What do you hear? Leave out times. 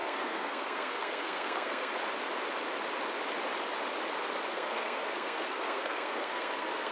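Fast, turbulent mountain river rushing and splashing over boulders in pocket water, a steady rush of white-water noise.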